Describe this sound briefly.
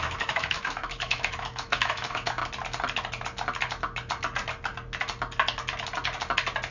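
Fast, continuous typing on an IQUNIX M80 Purry Cat wireless mechanical keyboard, a dense run of key clacks.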